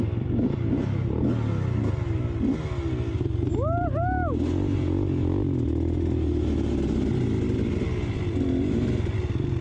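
Dirt bike engines running on a slow trail ride, the pitch rising and falling as the throttle comes on and off, heard from the rider's own bike. About three and a half seconds in, a short whistle that rises and falls twice.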